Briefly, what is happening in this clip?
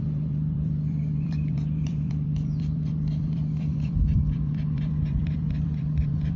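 A steady low mechanical hum.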